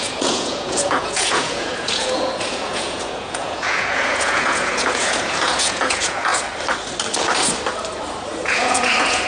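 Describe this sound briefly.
Table tennis rallies: the celluloid ball clicking off the players' paddles and bouncing on the table in quick exchanges, several points played one after another.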